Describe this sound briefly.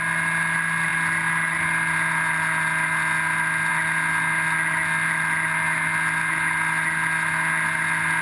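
Electric motor and pusher propeller of a Skywalker V3 foam FPV plane running steadily at a constant pitch in cruising flight, heard from the camera mounted on the airframe.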